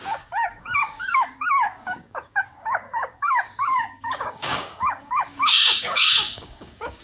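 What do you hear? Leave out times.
Puppy whimpering: a quick run of many short, high-pitched squeaks that bend up and down. Later there are a few louder, short, noisy bursts.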